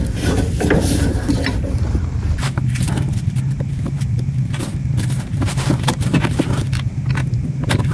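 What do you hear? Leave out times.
Small metallic clicks and taps from pliers and gloved hands working the carburetor's throttle linkage to unhook a little spring.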